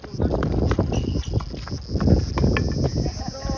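Live sound of a doubles tennis rally on a hard court: sharp racket-on-ball hits and shoe steps on the court surface, over a steady high chirring of night insects.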